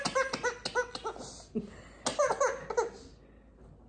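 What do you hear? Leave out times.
Baby laughing hard.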